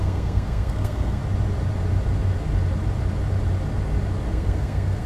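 Steady low hum and rumble of something running, like a fan or motor, at an even level.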